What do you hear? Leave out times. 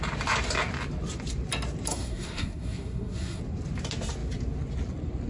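Pliers working a cotter pin out of the upper control arm ball joint: a few light, scattered metal clicks and scrapes over a low steady hum.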